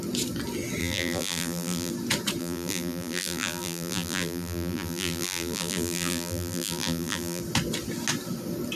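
Irregular light taps and clicks of a wood-mounted rubber stamp and hands working on paper at a craft table, over a faint low hum.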